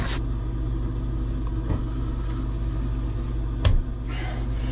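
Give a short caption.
Water gushing from an open copper tub-spout stub-out and splashing into the bathtub.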